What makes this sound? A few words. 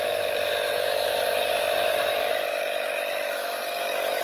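tire inflator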